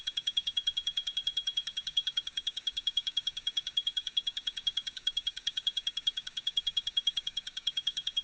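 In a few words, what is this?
watch movement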